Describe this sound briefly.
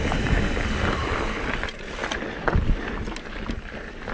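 Wind buffeting an action camera's microphone over the rumble and rattle of a Trek Top Fuel mountain bike rolling along dirt singletrack, with scattered sharp clicks.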